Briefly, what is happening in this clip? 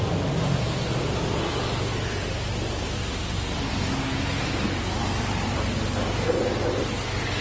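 High-pressure car-wash wand spraying soapy water onto a car's body: a steady hiss of spray with a low, even hum underneath.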